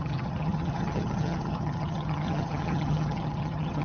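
Outboard motor idling with a steady hum, with water trickling and splashing against the boat's hull.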